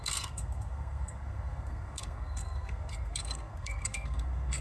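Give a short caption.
Small metal clicks and rattles of a manual staple gun being loaded: a strip of staples worked into its open magazine.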